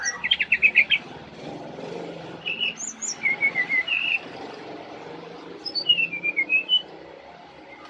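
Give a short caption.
Brown-chested jungle flycatcher singing.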